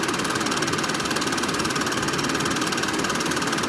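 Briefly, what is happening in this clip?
Film projector running steadily: an even mechanical whirr and clatter from its motor and film transport, with a faint steady hum.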